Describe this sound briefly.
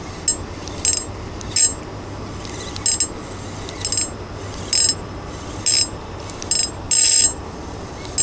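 Small spinning reel, a Hinomiya Terracotta Mighty 1000, with its drag buzzing out line in about a dozen short, irregular bursts.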